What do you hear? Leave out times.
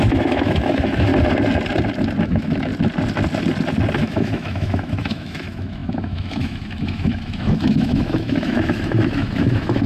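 Dry leaf litter crackling and rustling as it is raked back by hand to uncover worms.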